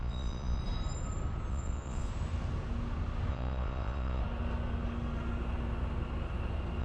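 Tour bus driving in city traffic: a steady low rumble of engine and road noise, with a brief high-pitched squeal about half a second in and a faint whine later on.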